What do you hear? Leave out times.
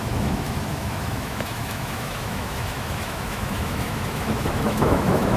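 Thunderstorm: steady rain with rolling thunder rumbling.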